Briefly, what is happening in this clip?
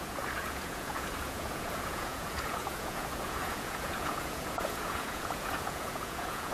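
Paddles dipping and splashing in calm river water as an inflatable raft is paddled, a steady watery wash with a few sharp light knocks.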